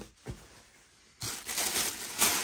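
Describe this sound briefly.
A shoebox being unboxed: paper crinkling, crumpling and tearing, with cardboard handling noises, in short stretches broken by abrupt cuts.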